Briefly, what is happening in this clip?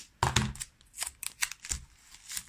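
Clear sticky tape pulled off its roll and torn in several short, irregular rasps, with rustling as the fabric-wrapped bundle is pressed and handled.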